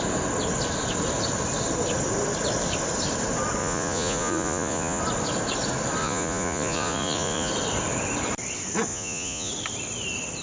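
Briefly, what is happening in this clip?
A steady, high-pitched drone of insects, with a haze of outdoor noise in the first part.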